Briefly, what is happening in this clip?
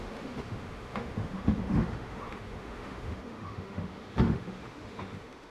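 Grizzly bear battering a Toter Bear Tough plastic wheeled trash cart: irregular hollow knocks, thumps and scrapes of plastic as the bear paws, pushes and rolls it, over the steady rush of a waterfall.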